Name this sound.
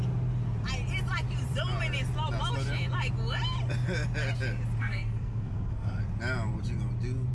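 car engine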